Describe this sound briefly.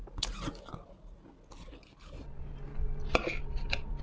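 Close-miked crunching and chewing of soft, frosty ice, a run of short crisp crackles.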